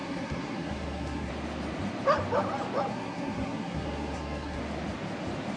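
A small dog yipping about four times in quick succession, about two seconds in, excited in greeting.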